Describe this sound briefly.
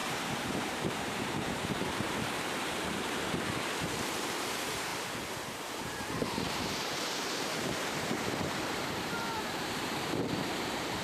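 Ocean surf breaking in the shallows.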